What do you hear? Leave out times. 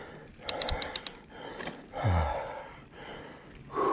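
A mountain bike rider's heavy breathing while pedalling.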